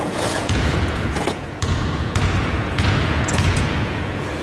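A basketball bouncing repeatedly on a hardwood court floor as a player dribbles it, with sharp clicks between the thuds.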